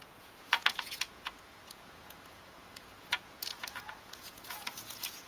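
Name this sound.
plastic bag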